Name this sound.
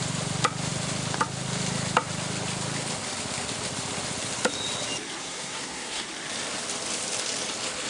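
cleaver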